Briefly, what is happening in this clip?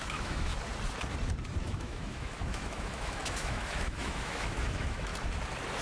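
Wind noise on the microphone, a steady uneven low rumble, with a lighter wash of small waves on the shore behind it.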